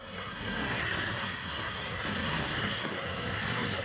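Minibus engine running close by. It comes in loud about a quarter second in, then holds steady with a low rumble.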